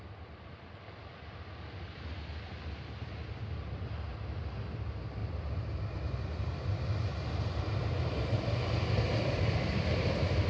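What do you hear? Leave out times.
Electric commuter train running past on the track, a rumble of wheels and running gear that builds as it approaches.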